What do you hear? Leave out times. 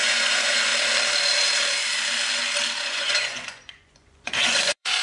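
Corded reciprocating saw cutting through a metal turbo intercooler pipe.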